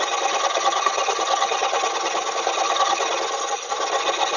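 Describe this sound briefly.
Sharpening stone on a guided-rod knife sharpener rubbing quickly back and forth along a kitchen knife's edge, a steady scraping.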